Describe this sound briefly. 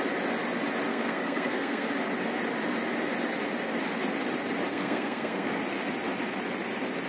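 Tea-processing machinery running in a factory hall: a loud, steady mechanical din from the rotating drum and conveyor, with no pauses or changes.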